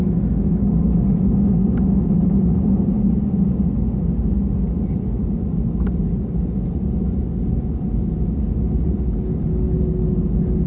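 Airbus A320 cabin noise on the ground: a steady low rumble of the jet engines and airframe, heard from inside the passenger cabin as the aircraft taxis.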